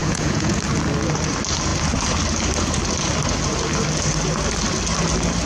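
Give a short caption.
Steady rain falling on wet pavement, a hiss full of fine drop ticks.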